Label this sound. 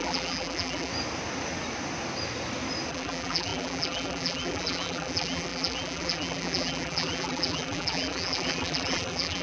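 animal chirp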